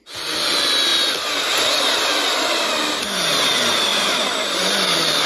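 Cordless electric screw gun running, driving the mount screws of an RC car's center differential, its motor pitch sliding a little as the screws tighten. The screws are run down short of tight, to be finished by hand driver.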